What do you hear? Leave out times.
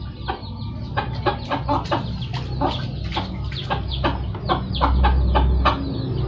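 Chickens clucking in a rapid, steady series, mixed with irregular splashes and slaps of small hands playing in water in a plastic basin.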